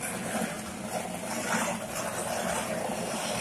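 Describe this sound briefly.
Electrical short circuit arcing on a railway platform.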